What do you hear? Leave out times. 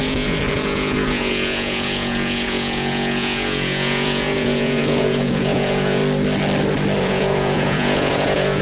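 Formula offroad competition buggy's engine at full throttle.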